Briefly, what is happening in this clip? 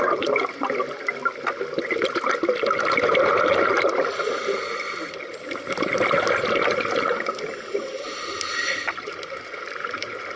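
Scuba regulator breathing underwater.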